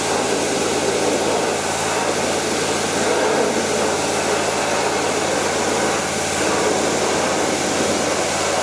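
Pressure washer spraying water into a roof gutter through a curved gutter-cleaning attachment on a long lance: a steady hiss of spray with the washer's motor humming underneath.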